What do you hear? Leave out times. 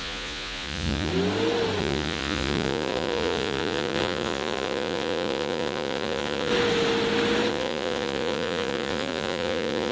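Rushing stream water.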